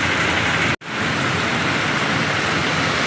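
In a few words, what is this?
rain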